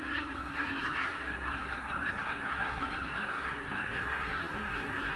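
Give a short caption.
A large flock of greater white-fronted geese calling all at once, a dense, continuous chatter of overlapping honks at a steady level.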